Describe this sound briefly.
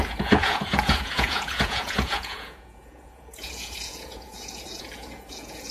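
Liquor pouring from a large glass bottle into a plastic drink cooler of fruit.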